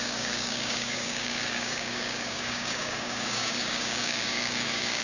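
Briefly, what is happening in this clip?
Cordless electric pet clippers running with a steady hum as they shave a matted cat's coat.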